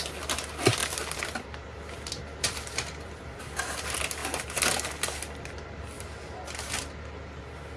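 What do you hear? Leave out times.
Scattered small clicks, taps and rustles of hands handling plastic model-kit parts and packaging, over a steady low hum.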